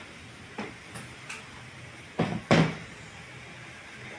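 A few light knocks, then two louder thumps in quick succession about two and a half seconds in.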